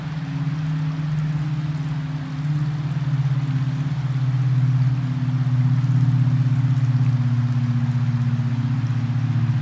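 Creek rapids rushing below, with a steady low engine drone over the water; the drone stops near the end.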